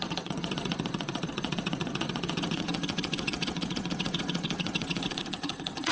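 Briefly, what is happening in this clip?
Homemade solenoid engine running: the electromagnet pulls its iron plunger in on each turn of the crank and wooden flywheel, making a rapid, even mechanical clatter.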